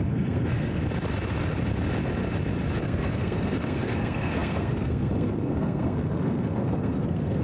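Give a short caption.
Steady wind rush and rumble on the microphone from riding on a moving motorcycle, with the road and engine noise under it.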